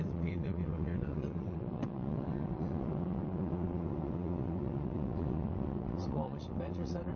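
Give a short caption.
Steady engine and tyre noise inside the cab of a truck driving on the highway.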